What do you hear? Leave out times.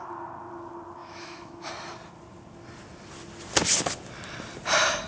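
A man breathing hard.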